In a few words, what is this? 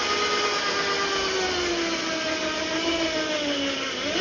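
electric drill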